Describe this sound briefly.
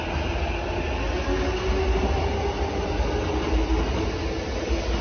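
JR East E233 series electric train pulling away along the platform track.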